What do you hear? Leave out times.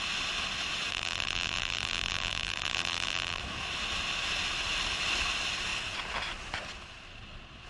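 Yamaha MT-09 motorcycle riding at speed, heard mostly as a steady rush of wind and road noise at the rider's helmet, with the level dipping and swelling a few times.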